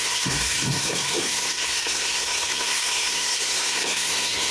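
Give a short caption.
Chicken pieces frying in hot oil in a pot, a loud, steady sizzle as they brown and sear.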